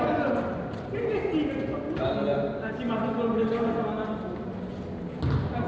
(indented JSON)
{
  "title": "Campiello Pisani, Venezia VE, Italy - Campiello Pisani",
  "date": "2022-09-17 14:00:00",
  "description": "Kids playing football in the campo outside the conservatory of Venice.\nTascam portable recorder + Soundman OKM",
  "latitude": "45.43",
  "longitude": "12.33",
  "altitude": "9",
  "timezone": "Europe/Rome"
}